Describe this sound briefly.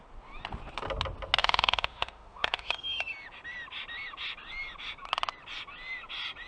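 Common raven making its clicking, knocking calls.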